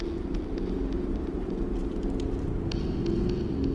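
A low, steady hum with faint high ticks scattered over it.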